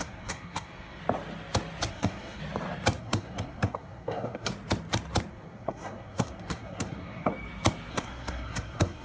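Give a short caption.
Fresh coriander being finely chopped with a large kitchen knife.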